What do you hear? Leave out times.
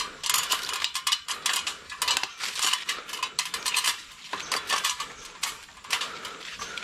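Irregular knocking, clattering and rustling, with no motor running.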